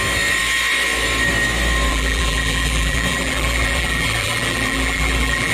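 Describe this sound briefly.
Dual-action orbital polisher with a foam pad running on car paint, a steady high whine as it works in an abrasive paint conditioner.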